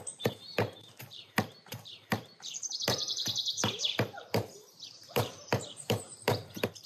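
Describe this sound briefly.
Cleaver chopping raw meat on a wooden stump block, mincing it by hand.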